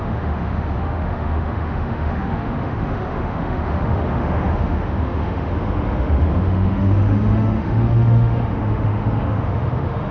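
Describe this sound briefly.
Steady street traffic noise.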